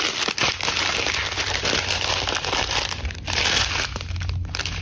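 Strips of small clear plastic zip bags holding round diamond painting drills crinkling as they are handled, with short lulls about three seconds in and near the end.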